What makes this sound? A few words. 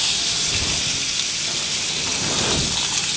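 sizzling steak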